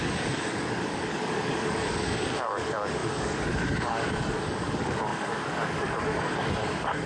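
Airbus A340-600 jet engines running steadily as the airliner taxis. Short snatches of air traffic control radio voices come about two and a half seconds in and again near the end.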